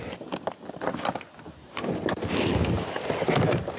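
iKamper Skycamp 3.0 hardshell rooftop tent being unlatched and popped open. Several sharp clicks and knocks of the latches and shell, with about a second of rustling fabric in the middle as the tent unfolds, and louder knocks near the end.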